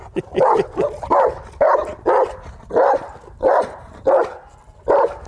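Caucasian Shepherd Dog barking repeatedly, a steady run of short barks about two a second.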